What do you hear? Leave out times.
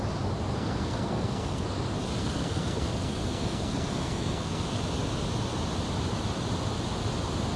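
Steady rush of water pouring over a low concrete dam's spillway into the pool below.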